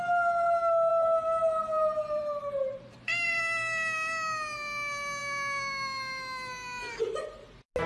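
Domestic tabby cat giving two long, drawn-out meows, each held for three to four seconds and sliding slowly down in pitch.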